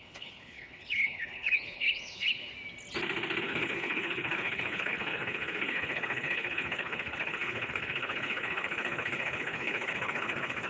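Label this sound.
machine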